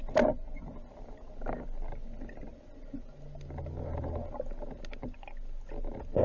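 Muffled underwater sound as picked up by a camera in a waterproof housing: a low rushing of water, a sharp click just before half a second in, and a louder swell of water noise near the end.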